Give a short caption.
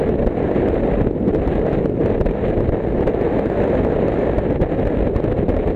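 Steady roar of wind buffeting the camera microphone on a motorcycle riding at road speed, with engine and tyre noise running underneath.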